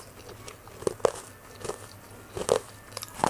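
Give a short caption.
Terracotta clay pot (matka) being bitten and chewed close to a clip-on microphone.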